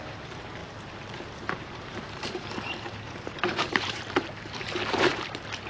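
Pressure washer wand jetting water into a bucket of soapy water, churning and sloshing the suds, with louder splashes around three and a half and four and a half seconds in. A steady low hum runs underneath.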